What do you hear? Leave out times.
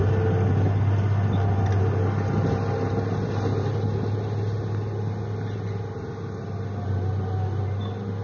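Komatsu D31P crawler bulldozer's diesel engine running steadily under load while it pushes soil.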